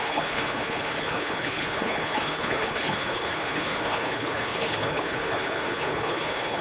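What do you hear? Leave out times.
Core-filled snack production line running: the extruder and the forming and cutting rollers make a steady, even mechanical running noise with a few faint steady tones, unchanging throughout.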